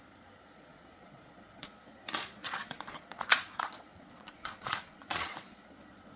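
Clear plastic blister packaging crinkling and clicking as it is handled, a run of sharp crackles from about one and a half seconds in until about five and a half seconds in.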